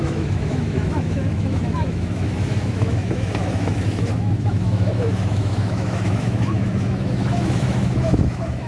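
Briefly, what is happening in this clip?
A steady low hum, like a running motor, under small waves lapping on a sandy shore, with voices in the background.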